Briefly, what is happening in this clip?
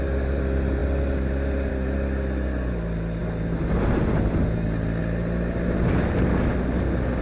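Honda CBR600RR's inline-four engine running at low revs as the bike rolls slowly.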